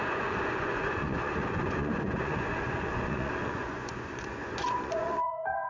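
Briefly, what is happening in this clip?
A MaK G 1206 diesel-hydraulic locomotive hauling a yellow track tamping machine passes through the station.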